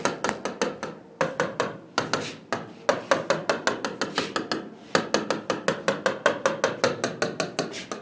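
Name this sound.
stylus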